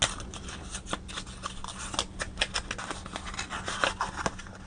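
Hands handling a small cardboard playing-card box and sliding its tray open: thin card scraping and rubbing, with many small irregular clicks and taps.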